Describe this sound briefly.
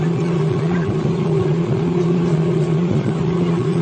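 Carbon-rod arc tool melting the lead cell connector of a lead-acid battery: a steady electrical hum with irregular crackling and sizzling at the glowing contact point.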